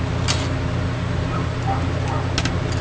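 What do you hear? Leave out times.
A few sharp clicks and taps of a plastic laptop case and small tools being handled and set down on a desk while the laptop is turned over.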